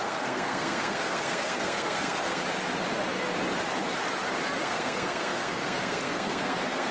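Sea surf washing and breaking in the shallows, a steady rushing noise, with people's voices faint beneath it.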